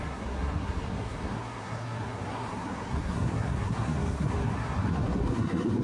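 Street traffic noise: a steady low engine hum from road vehicles. About halfway in it gives way to a louder, irregular low rumble that grows toward the end, like wind buffeting the microphone.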